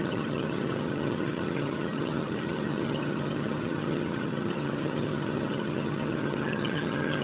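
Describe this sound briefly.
Aquarium pump running steadily: a constant low motor hum with water trickling and pouring in the tank.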